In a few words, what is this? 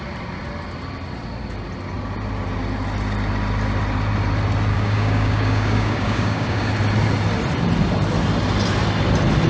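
vehicle engine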